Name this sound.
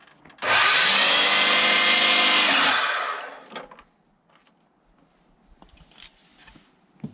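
miter saw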